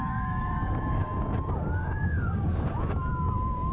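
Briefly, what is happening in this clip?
Mine-train roller coaster running along its track, heard from onboard as a heavy, steady rumble with wind on the microphone. High squeals glide up and down and hold over the top.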